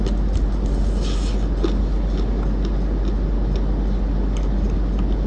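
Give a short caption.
Biting into and chewing a Magnum cookies and cream ice cream bar.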